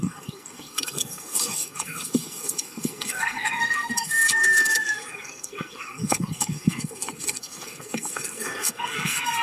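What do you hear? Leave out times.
Paper masking tape being pulled off its roll and wrapped around a spirit level and hammer drill, with rustling, short hissing pulls and small clicks.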